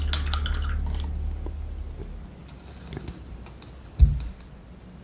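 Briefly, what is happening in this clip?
A paintbrush being rinsed in a cup of water.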